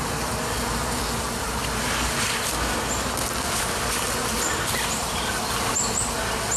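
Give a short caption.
Honey bees from a freshly installed package buzzing around an open hive: a steady low hum.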